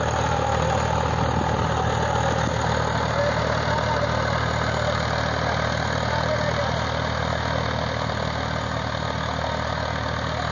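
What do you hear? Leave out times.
Farm tractor diesel engine running steadily as it pulls a disc harrow through tilled soil.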